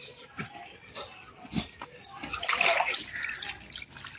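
Water poured from a metal bowl over a dog's back, splashing and dripping off its wet coat, with the loudest splash about three seconds in.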